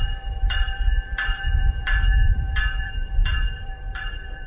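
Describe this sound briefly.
A GO Transit Bombardier BiLevel passenger train pulls in and passes close by.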